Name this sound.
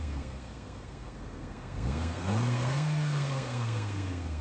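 car engine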